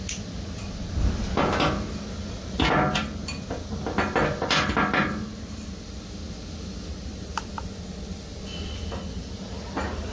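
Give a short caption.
Sharp metal clicks and clinks as the tester's knurled coupling is fitted onto a metal test dolly.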